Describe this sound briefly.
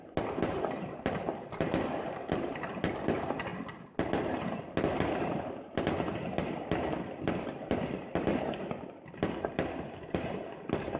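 Fireworks display.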